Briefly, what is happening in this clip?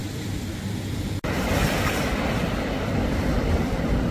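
Ocean surf breaking and washing over rocks, with a steady low rumble of wind on the microphone.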